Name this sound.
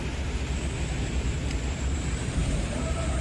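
bus engine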